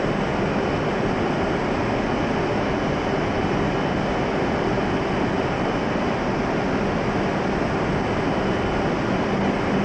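Steady hum of stationary Shinkansen trains standing at the platform, with a low, even tone that holds throughout.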